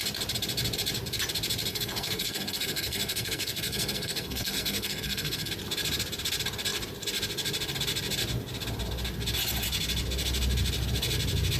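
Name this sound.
rubbing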